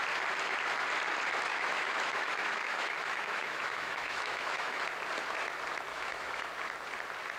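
Large audience applauding in a big hall, a dense steady clatter of many hands that eases slightly in the second half.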